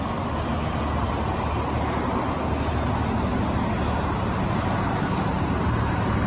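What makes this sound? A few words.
train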